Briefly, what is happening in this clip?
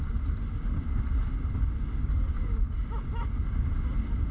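Jet ski running at speed, with heavy wind buffeting on the microphone and water rushing past.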